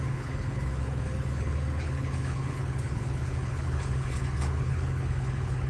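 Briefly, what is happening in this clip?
Diesel engine of a Vögele Super 1800-3i asphalt paver running steadily with a low hum.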